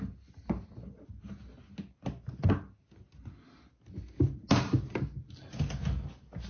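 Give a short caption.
Hard plastic storage tub and its ventilated lid being handled and moved, giving a string of irregular knocks and thuds of plastic.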